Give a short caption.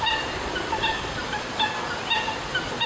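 Domestic geese honking.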